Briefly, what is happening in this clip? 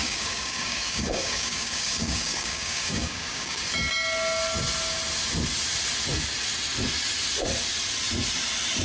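Steam saddle-tank locomotive starting away with its train: steady hissing of steam.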